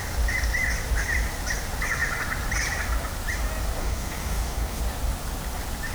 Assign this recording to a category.
Soundscapes > Nature